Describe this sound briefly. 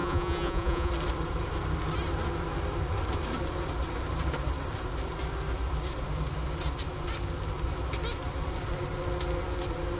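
Honeybee colony humming steadily inside a wintering hive, heard from within at the hole in the inner cover: the bees are clustered against the cold.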